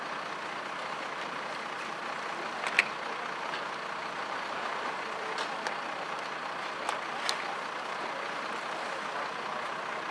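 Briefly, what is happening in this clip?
Fire engine running at a standstill, a steady hum and hiss, with scattered sharp clicks and knocks of handled equipment.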